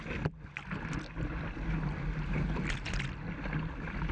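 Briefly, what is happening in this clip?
Kiteboard skimming through waves: water rushes and spray hisses under the board, with sharp knocks, while wind buffets the microphone with a steady low rumble.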